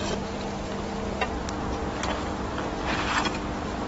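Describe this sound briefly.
Near-quiet with a few small clicks.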